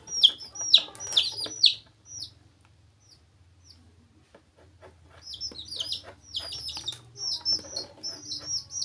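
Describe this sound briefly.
Chicken chicks peeping: runs of rapid, high-pitched, falling peeps, several birds at once.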